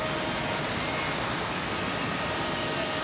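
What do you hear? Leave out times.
Steady city traffic noise: an even rumble and hiss with a faint held hum.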